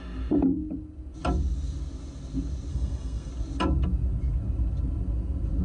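Steam locomotive moving off: a clunk about half a second in, then a steady hiss of steam from the cylinder drain cocks for a couple of seconds, cut off by a sharp knock. After that the running gear begins to turn, with a low rumble and a few clanks near the end.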